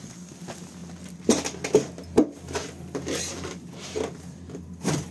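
A metal shop door knocking and scraping against packed snow on its threshold as it is pushed, with three sharp knocks in quick succession about a second in and another about four and a half seconds in. The snow in the doorway is keeping the door from closing.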